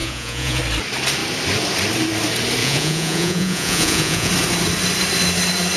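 Modified Nissan Patrol off-roader's engine revving hard under load, the pitch climbing about halfway through and then held high as it pushes through a water-filled mud pit, with muddy water splashing and spraying from the tyres.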